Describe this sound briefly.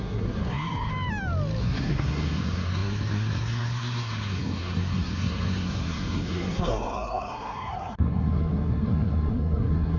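Pickup truck engine revving as the truck spins and slides in a grass field.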